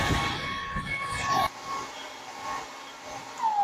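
Handheld hair dryer running, a rush of air with a steady motor whine. A little under halfway through it drops abruptly to a quieter level, and near the end it is switched off and the whine falls away as the motor spins down.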